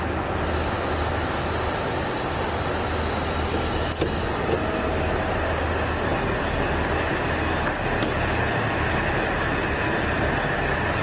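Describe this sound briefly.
KiHa 40-series diesel railcar pulling into a station platform, its diesel engine running and wheels rolling.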